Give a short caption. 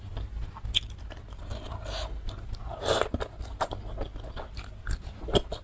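Close-miked eating of instant noodles in soup: wet slurps of noodles several times, chewing and mouth sounds, and a fork and spoon clicking and scraping against the bowl.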